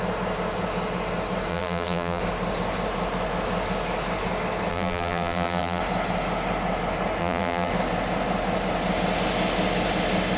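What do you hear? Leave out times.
Norfolk Southern GP38 diesel-electric locomotive's EMD 16-cylinder two-stroke engine running with a steady low drone as it pulls intermodal cars slowly through the yard. It grows gradually louder as it approaches.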